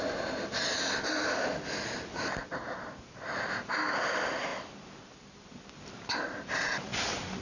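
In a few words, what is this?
breathing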